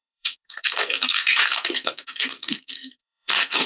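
Foil wrapper of a Pokémon card booster pack crinkling and tearing in someone's hands, in crackly bursts from about half a second in to about three seconds, then again near the end.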